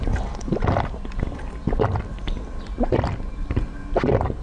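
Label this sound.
slurping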